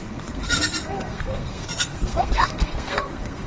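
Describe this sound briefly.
Goats bleating now and then, with occasional sharp clicks and knocks.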